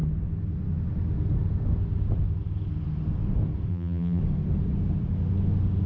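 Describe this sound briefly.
Car engine and exhaust running with a steady low rumble while the car drives slowly.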